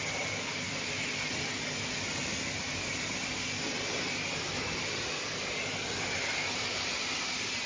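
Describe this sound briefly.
Car-wash pressure wand spraying a steady hissing jet of water onto a mud-caked vehicle's bodywork and tyre.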